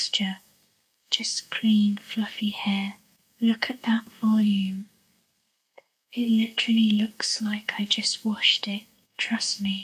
Sound effects > Objects / House appliances
✨ Too busy to wash your hair? Same. Moxie Dry Shampoo is my go-to lifesaver. No white cast, no weird texture—just clean, voluminous hair in seconds. Literally looks freshly washed. This belongs in your self-care stash. 💕 #DryShampoo #HairCareRoutine #SelfCareEssentials #MoxieMagic #ASMRBeauty #FluffyHairHack #FacelessUGC #HaircareTips